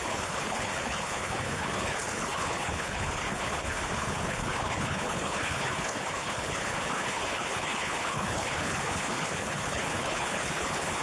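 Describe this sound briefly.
Heavy rain pouring down steadily, a dense, even hiss of water with a few single drops ticking close by.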